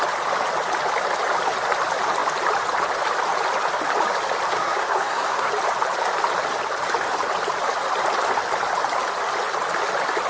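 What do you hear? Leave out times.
Steady, even rushing noise like flowing water from a stream, unchanging throughout.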